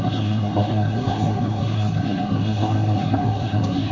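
A steady low machinery-like hum with a faint, regular pulse and a thin higher tone above it.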